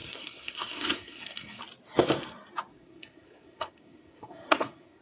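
Clear plastic packaging crinkling while drizzled pretzels are handled, then a few separate sharp clicks and snaps, the loudest about two seconds in.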